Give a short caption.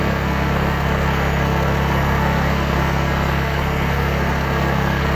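A chainsaw engine running steadily under load, ripping a hardwood log lengthwise into timber.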